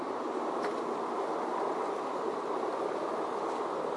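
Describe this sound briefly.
Sikorsky UH-60A Black Hawk's twin-turbine engines and rotor running with a rapid blade chop.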